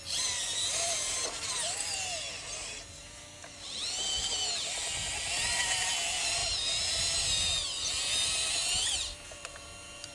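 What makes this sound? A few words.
RC crawler loader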